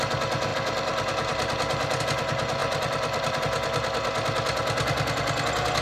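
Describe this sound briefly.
Brother PQ1500SL straight-stitch sewing machine running at speed, its needle going up and down in a rapid, even rattle while free-motion quilting through a quilt sandwich.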